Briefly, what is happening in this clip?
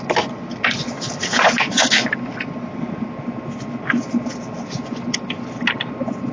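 Paper booklet being handled and its pages turned.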